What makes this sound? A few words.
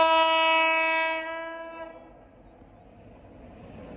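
freight train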